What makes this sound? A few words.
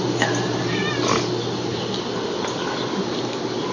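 kitten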